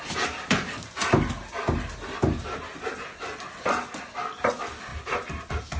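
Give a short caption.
German Shepherd panting fast and hard in excitement.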